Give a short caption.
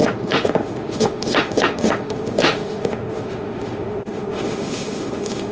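Knife slicing onion on a cutting board.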